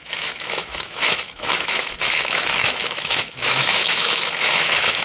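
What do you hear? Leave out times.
Clear plastic shrink wrap film crinkling and rustling in irregular bursts as it is gathered up and twisted closed by hand.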